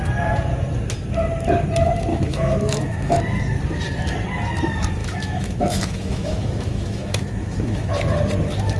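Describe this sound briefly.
Chickens clucking in the background, with intermittent sharp taps of a knife on a wooden chopping board as garlic cloves are peeled.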